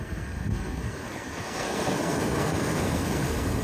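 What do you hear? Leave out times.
Ocean surf.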